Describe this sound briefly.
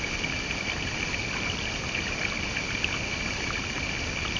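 Shallow creek water running and trickling over rocks: a steady burble with many small splashy ticks.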